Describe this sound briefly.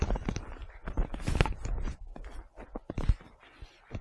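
Irregular crunching, rustling and knocking close to a loose clip-on microphone dangling against a coat.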